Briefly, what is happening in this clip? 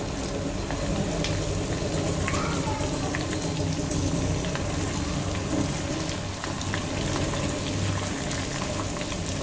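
Chicken pieces deep-frying in a pan of hot oil, a steady sizzling hiss.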